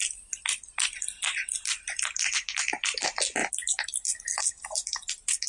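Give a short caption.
Cat eating close to the microphone.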